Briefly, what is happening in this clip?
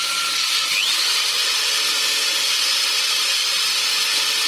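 Power drill turning a titanium-coated HSS step drill bit through a thin metal panel, cutting with a steady grinding noise and a shifting whine. A brief first burst.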